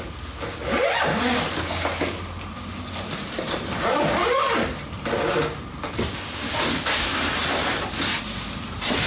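Zippers on a fabric wheeled medical bag being pulled along to close its compartments, with two long, loud zips about a second in and around four and a half seconds in, and smaller zipper and handling scrapes after.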